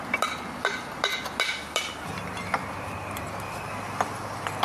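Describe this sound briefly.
Hammer striking Cotswold limestone.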